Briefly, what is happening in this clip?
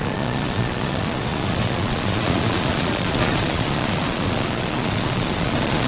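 Steady rushing background noise.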